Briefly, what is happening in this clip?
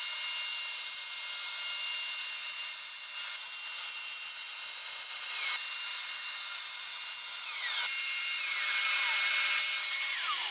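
Plunge router with a circle-cutting jig cutting a disc out of 10 mm plywood, its motor running with a steady high whine.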